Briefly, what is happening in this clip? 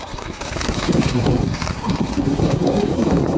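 Wind buffeting the microphone while riding a mountain bike down a rough dirt track, with rattles and knocks from the bike jolting over the ground.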